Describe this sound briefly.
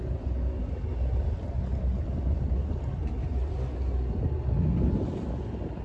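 Sailboat's engine running steadily under way, a low hum mixed with wind on the microphone and water rushing past the hull.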